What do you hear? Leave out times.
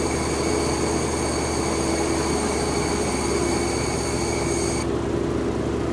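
GrimmerSchmidt 175 tow-behind air compressor running steadily, feeding air into a sprinkler system for a fall blowout, with an even low drone.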